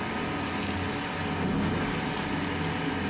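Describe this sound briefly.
Steady background hum and hiss with several constant tones.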